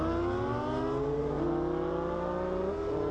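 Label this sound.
motorcycle engine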